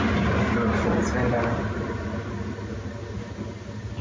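Imasu ceiling-mounted centrifugal bathroom exhaust fan spinning down after being switched off, its low hum and rush of air fading away steadily.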